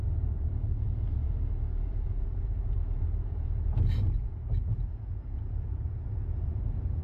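Low, steady rumble of a moving car heard from inside the cabin: engine and road noise. A brief thump about three and a half seconds in, with a smaller knock just after.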